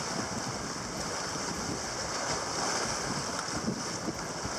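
Choppy sea water washing and breaking against the rocks of a jetty wall, with wind on the microphone; a steady rush of water and wind.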